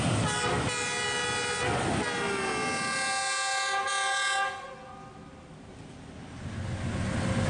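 Diesel locomotive's multi-note horn blowing one long, loud blast, broken briefly twice, then cut off about four seconds in. After a short lull, the low rumble of an approaching train builds up again.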